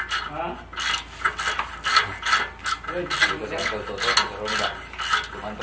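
Hand ratchet wrench being worked on a bolt in a car's wheel well, giving rasping ratchet clicks in short repeated strokes, about two a second.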